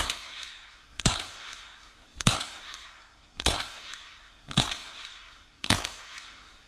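Beeman Chief II .22-calibre PCP air rifle firing a string of six pellet shots, one sharp crack a little more than a second apart.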